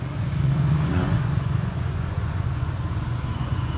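Diesel engine of a Kia K165 light truck idling steadily with a low, even rumble, swelling slightly about a second in.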